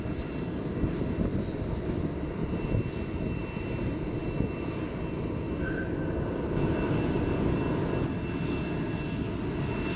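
Jet engine noise from an Airbus A320-family airliner landing and rolling out on the runway: a steady rumbling rush, with a constant high hiss over it.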